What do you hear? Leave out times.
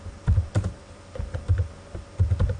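Typing on a computer keyboard.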